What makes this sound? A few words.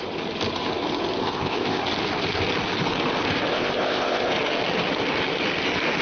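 model train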